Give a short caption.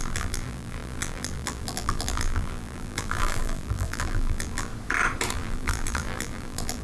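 Computer keyboard keys tapped in short irregular runs of clicks.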